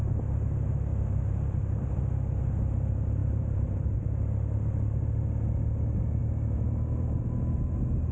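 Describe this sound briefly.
BMW R1200 GS Rallye's boxer twin engine running under way, with road and wind noise.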